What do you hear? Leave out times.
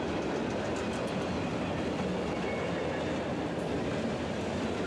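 Freight train Q424 passing close by: a loud, steady rumble of steel wheels on rail as covered hoppers, autoracks and coal cars roll past.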